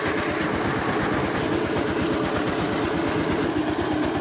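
Power tiller's single-cylinder diesel engine running steadily under way, a rapid, even chugging.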